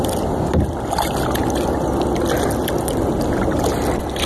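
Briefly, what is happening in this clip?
Kayak being paddled on calm water: steady water noise along the hull from the paddle strokes.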